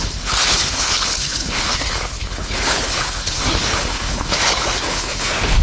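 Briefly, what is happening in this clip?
Several people walking through dry fallen leaves and undergrowth, with leaf litter crunching underfoot and brush rustling in an irregular crackle.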